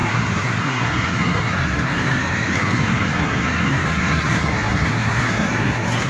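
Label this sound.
vehicle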